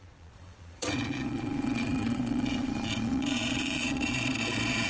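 Stepper motors from salvaged CD-ROM drives driving the printer's axes: a steady buzzing hum with a higher whine, starting suddenly about a second in. The motors are moving again on newly fitted stepper drivers.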